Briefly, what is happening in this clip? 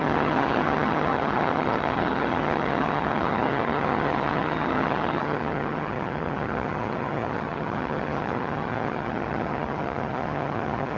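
Jet aircraft engines running.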